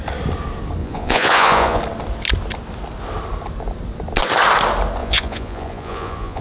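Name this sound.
revolver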